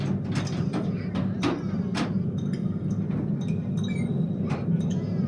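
Steady low hum with scattered sharp clicks and knocks, heard inside the dark tunnel of a stopped mine-train ride.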